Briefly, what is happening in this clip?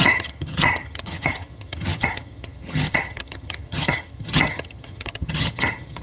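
Knife chopping on a cutting board.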